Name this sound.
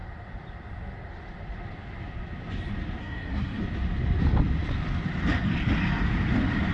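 freight train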